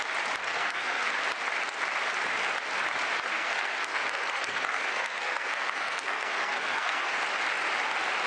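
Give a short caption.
Large stadium crowd of football supporters applauding steadily, a dense unbroken clapping from the stands.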